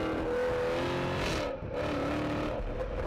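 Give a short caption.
2020 Chevrolet Camaro SS V8 exhaust heard right at the tailpipe while driving, loud and continuous. Its pitch rises and falls repeatedly as the paddle-shifted automatic is run down through the gears to first, with the revs climbing at each downshift.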